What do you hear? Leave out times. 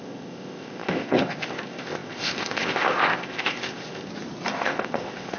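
Pages of a picture book being flipped and handled, paper rustling.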